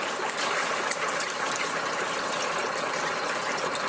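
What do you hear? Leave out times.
Water running and splashing down a drain pipe into a U-bend, flowing freely now that the blockage of grit and gravel has been cleared.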